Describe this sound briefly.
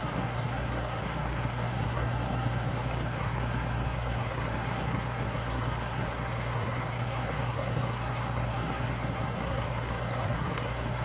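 Log truck engine idling steadily at an unchanging speed.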